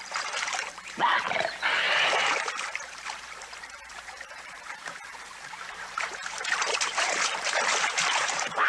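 Water splashing and trickling as animals wade through a shallow river. Short, harsh animal snarls come about a second in and again near the end.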